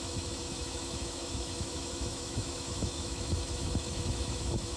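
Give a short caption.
Road traffic passing.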